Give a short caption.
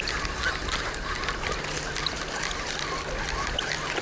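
Wind rushing over the microphone and water washing around the shallows, with scattered faint clicks from a spinning reel being cranked on the retrieve.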